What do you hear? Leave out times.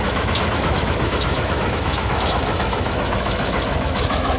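Diesel engine of a loaded công nông farm dump truck running under load as it drives slowly over a muddy dirt track, with a steady knocking beat.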